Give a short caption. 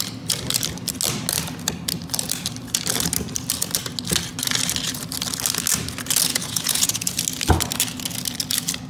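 Crinkly plastic wrapper being peeled off an L.O.L. Surprise toy ball in one long spiral strip: irregular crackling and tearing.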